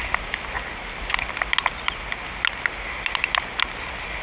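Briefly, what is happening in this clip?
Steady rain.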